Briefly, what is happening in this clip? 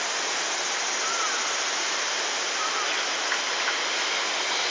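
Steady outdoor hiss.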